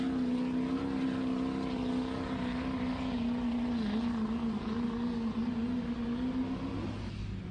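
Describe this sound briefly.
Diesel pickup truck engines held at high revs while pulling a weighted sled, a steady heavy drone.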